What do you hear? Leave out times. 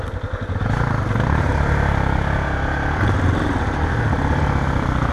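Yamaha Ténéré 250 motorcycle's single-cylinder engine running along a sandy trail, its pitch rising and falling with the throttle.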